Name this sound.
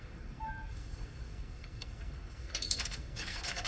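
coins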